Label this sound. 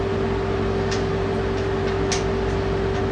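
plumbing fittings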